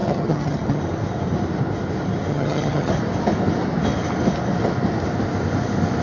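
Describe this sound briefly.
Passenger coaches of a diesel-hauled train rolling steadily past as the train pulls out, wheels clacking over the rail joints.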